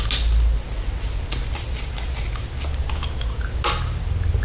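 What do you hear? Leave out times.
Light clicks and taps from handling small paint pots and a brush.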